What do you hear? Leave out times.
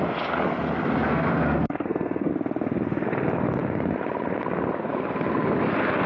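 Black Hawk-type military helicopter flying overhead, its rotors and engines running continuously as it passes.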